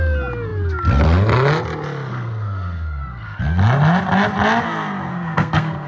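Car engine revving up and down over and over as the car spins donuts, its tyres spinning on the pavement with bursts of tyre noise at the revs about a second in and again around four seconds in.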